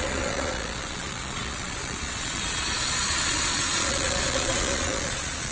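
Automatic rubber-seal inserting and crimping machine running, with its vibratory bowl feeder: a steady mechanical hum and hiss, with no distinct strokes.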